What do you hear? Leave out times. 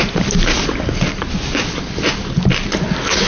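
Close-miked eating of fast-food burgers and chicken nuggets: irregular wet mouth clicks, bites and soft crunches as several people chew.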